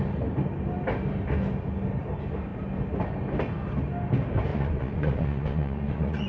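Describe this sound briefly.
Indian Railways passenger coach running along the track, heard from aboard: a steady low rumble of wheels with sharp clickety-clack as they cross rail joints and points.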